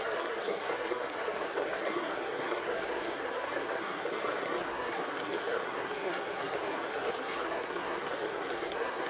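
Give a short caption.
Tractor engine running steadily at road speed, heard on board from beside its upright exhaust pipe: an unbroken drone over a constant hiss.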